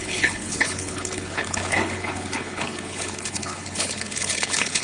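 Plastic spice-flour packet crinkling and rustling in the hands as corn flour is poured from it into a steel bowl, a dense run of small irregular crackles over a low steady hum.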